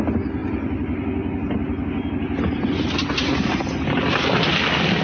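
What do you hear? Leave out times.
Low, steady drone of the Scania K410 coach's engine idling, heard from inside the cabin.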